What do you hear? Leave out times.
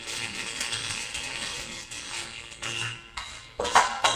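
Kitchen-counter handling noise: a plastic piping bag being rustled and filled.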